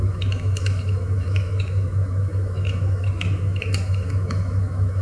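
Kitten chewing treats, with irregular small crunchy clicks over a steady low hum.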